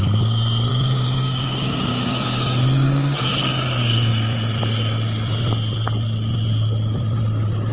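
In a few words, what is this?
diesel engine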